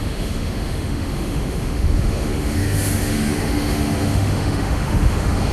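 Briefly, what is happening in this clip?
Road traffic: cars passing with steady engine and tyre noise.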